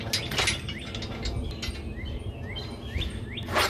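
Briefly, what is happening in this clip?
Irregular metal clanks, clinks and knocks as a Jeep 4.0 inline-six engine, hanging from a shop engine hoist by a chain, is pulled clear of the engine bay.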